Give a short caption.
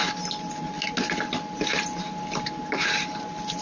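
Spoon and hands turning marinated pieces in a plastic bowl: scattered soft wet squelches, scrapes and clicks, over a faint steady tone.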